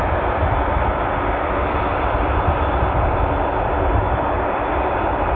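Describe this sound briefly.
Airbus A380's four jet engines running at taxi power as the airliner rolls slowly toward the listener: a steady, even rushing jet noise over a low rumble.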